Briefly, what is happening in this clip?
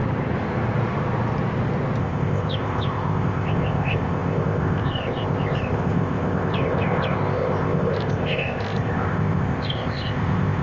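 Low, steady rumble of distant diesel locomotives, a Union Pacific local led by SD40Ns, slowly growing louder as the train approaches. Small birds chirp over it.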